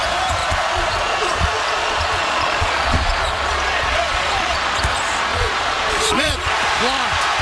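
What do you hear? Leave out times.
Basketball being dribbled on a hardwood court under a steady din of arena crowd noise.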